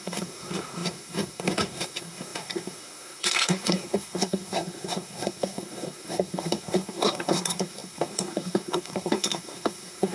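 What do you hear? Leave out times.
Screwdriver working the screws out of the back cover of an LED floodlight housing: a stream of small clicks, ticks and scrapes of metal on metal, with a few sharper clicks as screws and parts are set down or knocked.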